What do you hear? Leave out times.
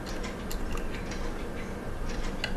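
Small, scattered clicks and taps of metal tools and fingertips on a quartz watch movement while its battery is being changed.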